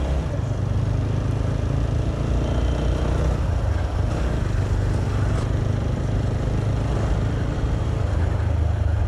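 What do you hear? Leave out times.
TVS Apache RTR 160's single-cylinder engine running while riding through traffic, its pitch rising and dropping with throttle and gear changes.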